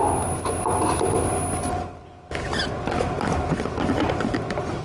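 Scattered light knocks and clinks as a thermos flask, a small metal bowl and a glass are handled and set down on a table. The sound drops out completely for a moment a little after one and a half seconds in.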